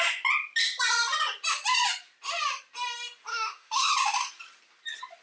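High-pitched, squealing laughter from girls, in a run of short bursts with a few held squeals about midway.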